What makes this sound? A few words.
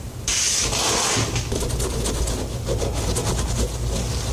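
rag rubbing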